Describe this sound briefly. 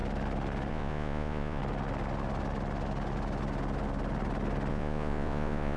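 Esquilo AS350 B3e helicopter in flight, its turbine and rotor giving a steady drone with an even stack of tones.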